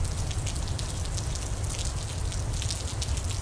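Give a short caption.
Heavy rain pouring down: a steady rush dense with sharp hits of individual drops, over a low rumble.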